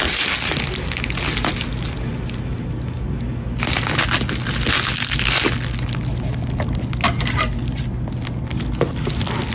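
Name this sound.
bubble wrap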